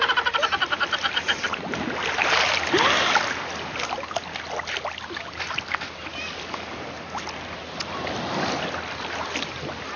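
Shallow seawater sloshing and splashing around someone wading, close to the microphone, with scattered small splashes. A loud rapid fluttering burst fills the first two seconds.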